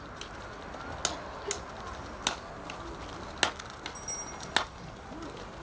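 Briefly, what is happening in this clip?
A donkey's hooves clopping on asphalt as it walks.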